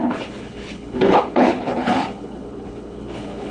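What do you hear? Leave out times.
Household kitchen clatter as things are handled.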